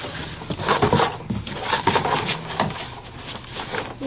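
A large cardboard shipping box being handled: its flaps folded shut, with cardboard rubbing and scraping and a few short knocks.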